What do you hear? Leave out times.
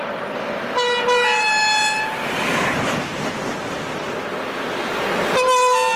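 A series of short horn blasts from SNCF trains, five in all, with the loud rush and rumble of trains passing at speed between them. The sound changes abruptly several times as one train passage cuts to the next.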